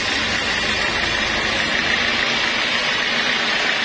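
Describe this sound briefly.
Band sawmill running with its blade cutting lengthwise through a large log: a steady, unbroken machine noise with a high whine over a hiss.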